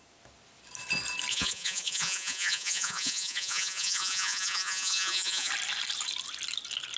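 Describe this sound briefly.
Water in a glass bowl running and splashing in two long stretches as dried glass noodles (dangmyeon) are put in to soak.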